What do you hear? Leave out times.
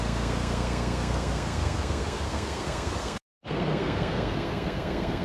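Motorbike and scooter engines running on a rough gravel road, with heavy wind and road noise over a low rumble.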